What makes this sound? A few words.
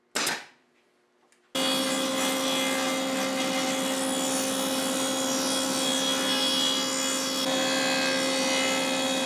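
nail gun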